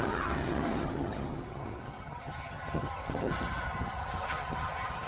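Steam locomotive 34028, a rebuilt Bulleid West Country class, hissing steam as it moves slowly, then, about halfway through, a run of irregular knocks and clanks from the engine and its train.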